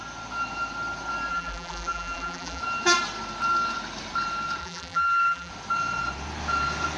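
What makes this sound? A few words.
vehicle beeper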